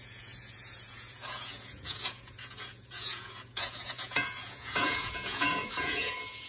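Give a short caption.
Butter sizzling as it melts in a hot Lodge cast-iron skillet, while a butter knife scrapes and taps across the pan spreading it, ending in a quick run of taps.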